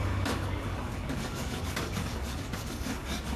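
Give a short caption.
Scrubbing baked-on grease off the plates of a Bundok Lotus flat-pack fire pit: a steady rubbing and scraping.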